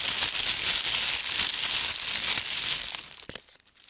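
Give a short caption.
Thin plastic bag crinkled and scrunched in the hands right at the microphone.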